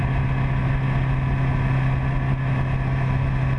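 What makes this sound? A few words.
motorcycle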